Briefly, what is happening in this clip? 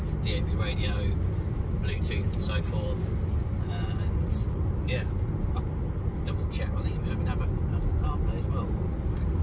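Steady diesel engine and road noise inside the cabin of a Citroen Dispatch van with a 1.6 BlueHDi 115 four-cylinder turbodiesel, driving along an open road.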